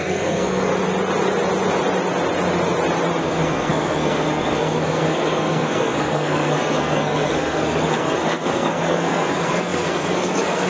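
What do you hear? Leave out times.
Truck-mounted borewell drilling rig running steadily: the drone of its engine and air compressor, with the rush of compressed air blasting mud and dust out of the bore.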